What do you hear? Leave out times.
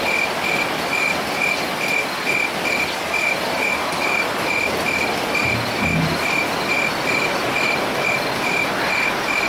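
Crickets chirping steadily at night in an even, regular pulse. A few faint knocks sound over it.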